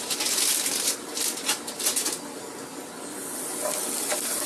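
Hot cooking oil crackling and popping in a pot, then a steady sizzle building a little past halfway as a battered jackfruit patty is lowered into the oil to deep-fry.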